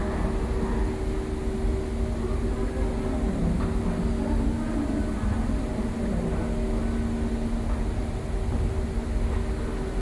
Songjiang Nanjing Station - Into MRT stations